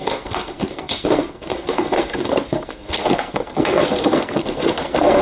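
Clear plastic blister cover crackling and crinkling as hands pry it off a packaging tray: a quick, irregular run of clicks and crackles.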